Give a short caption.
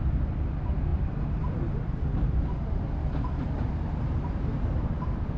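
Street traffic at a signalised intersection.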